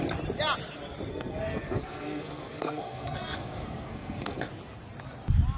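A cricket bat striking a ball three times, sharp cracks about one and a half seconds apart, with voices in the background.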